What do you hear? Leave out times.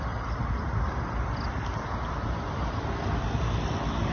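Wind rumbling on the microphone over a steady outdoor hiss.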